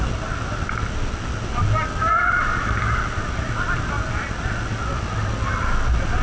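Distant shouts and calls from footballers across the pitch, faint and wavering, loudest about two seconds in.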